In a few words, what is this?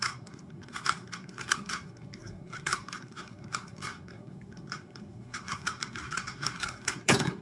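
puzzle cube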